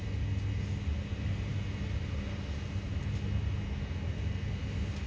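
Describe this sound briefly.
Passenger train running along the line, heard from inside the carriage: a steady low rumble with a constant hum under it.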